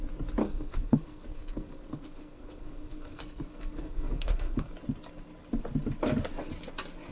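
Irregular knocks, clicks and rustles of someone moving about and handling things while fetching a comic book, over a steady low electrical hum.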